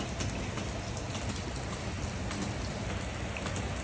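Steady rain falling on a wet concrete driveway, with scattered close drops ticking through it.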